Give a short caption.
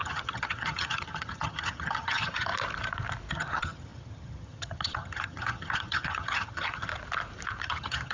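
Thick henna paste being stirred briskly with a plastic spatula in a cut-glass bowl: a rapid run of small clicks and scrapes against the glass as the paste is worked smooth and free of lumps.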